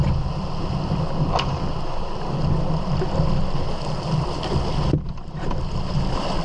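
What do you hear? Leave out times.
Rushing water of shallow class 1 river rapids around a canoe, with wind buffeting the microphone and a few scattered light knocks.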